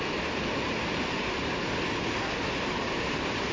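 Large waterfall on the Yellowstone River: a steady, heavy rush of falling water with a deep rumble underneath.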